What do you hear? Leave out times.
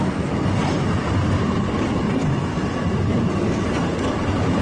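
Narrow-gauge forest railway train running, its wheels clattering over the track.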